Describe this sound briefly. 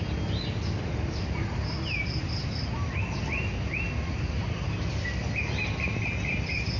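Wild birds singing and calling.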